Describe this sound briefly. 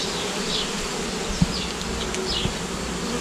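Honey bees buzzing steadily around an opened hive and a frame of comb, with a few sharp clicks.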